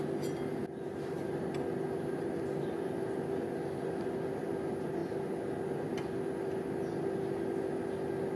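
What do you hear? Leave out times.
Steady hum of a rolled-ice-cream machine's refrigeration unit under the frozen steel plate.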